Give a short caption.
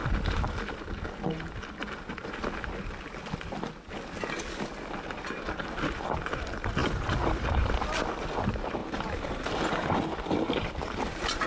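Mountain bike descending a rocky, loose-stone dirt trail: tyres crunching over stones, with the bike and chain rattling and knocking over the bumps.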